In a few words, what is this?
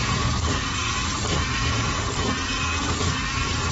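toy robot motor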